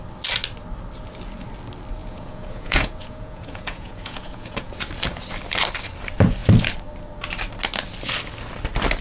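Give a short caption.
Clear plastic packaging sleeve being pulled off a new iPhone 12 box and handled: stiff plastic crinkling and crackling in irregular snaps.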